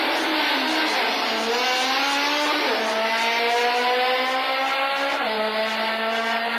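Naturally aspirated Honda F22 inline-four drag car accelerating hard from the launch, its engine note climbing through the gears. The pitch drops for upshifts about two and a half seconds in and again about five seconds in.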